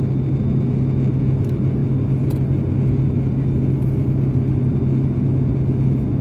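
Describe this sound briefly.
Steady drone of an airliner in cruise heard from inside the passenger cabin: a loud, even engine hum at a constant low pitch over a wash of rushing air noise.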